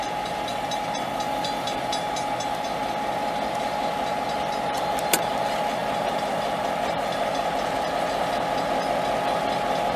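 Diesel locomotive in Norfolk Southern paint running as it rolls slowly closer, growing gradually louder, with a steady whine through it. A single sharp click comes about halfway through.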